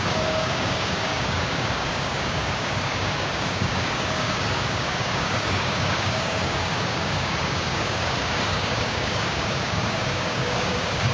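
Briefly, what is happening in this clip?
Muddy flash-flood water rushing past in a steady torrent.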